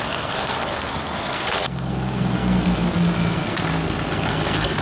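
Office chair's caster wheels rolling and rattling over brick paving, with street traffic noise behind. A sharp click comes just under two seconds in, and a low steady hum sets in after it.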